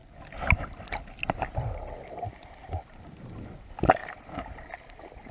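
Muffled underwater sound picked up by a submerged camera: water movement and bubbles, broken by a few irregular knocks, the loudest a little past three and a half seconds in.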